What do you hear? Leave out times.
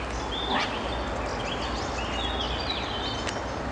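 Small birds chirping and twittering intermittently over a steady low background noise, with a few sharp clicks scattered through.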